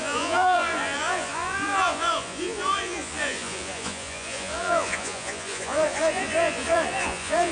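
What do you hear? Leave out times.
Overlapping shouts and yells from spectators and coaches at a water polo game, each call rising and falling in pitch, over a steady wash of splashing water from the swimming players.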